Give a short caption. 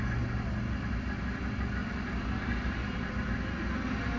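Renegade-class race car engines idling steadily while the cars sit lined up.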